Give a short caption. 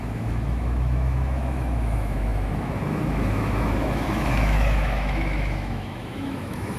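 Road traffic.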